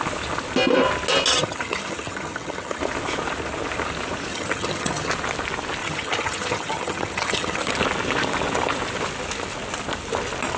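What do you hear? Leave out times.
A large stainless steel soup pot over a wood fire: scattered sharp metal clanks of lid and ladle against the pot.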